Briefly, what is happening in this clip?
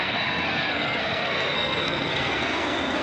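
Boeing KC-135R Stratotanker's four CFM56 turbofan jet engines running loud as the tanker flies a pass.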